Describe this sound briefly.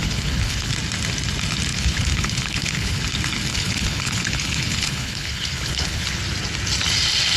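Cubes of pork belly and sliced red onions sizzling in hot oil in a frying pan.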